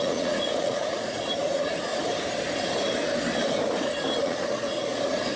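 Freight train of oil tank cars rolling past: a steady, loud rumble of steel wheels on the rails, with short high squeaks recurring every second or so.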